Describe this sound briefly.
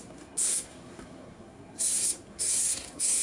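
Aerosol can of chrome spray paint hissing in many short bursts.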